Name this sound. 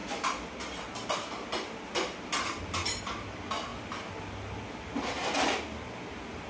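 clatter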